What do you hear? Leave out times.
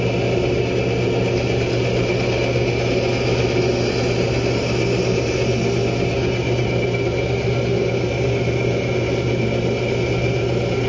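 Bandsaw running steadily, its motor and blade giving a loud, even hum.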